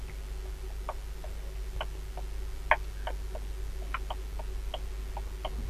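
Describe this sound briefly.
Irregular clicks of a computer mouse and keyboard, about fifteen of them.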